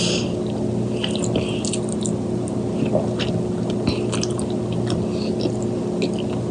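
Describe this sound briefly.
A person chewing a mouthful of spaghetti, with faint wet mouth clicks over a steady low hum.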